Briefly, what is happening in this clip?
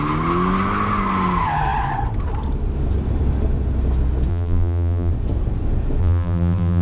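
Turbocharged SR20DE four-cylinder of a Nissan S13 heard from inside the cabin, revving up and down repeatedly while drifting, with the tyres squealing in a sustained screech. The squeal dies away for a stretch early on while the engine drops to low revs and climbs again.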